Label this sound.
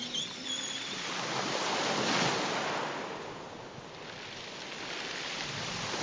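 train, waves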